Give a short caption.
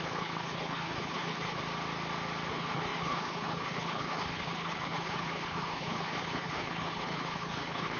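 A steady mechanical drone, like a motor running, at one pitch and level throughout.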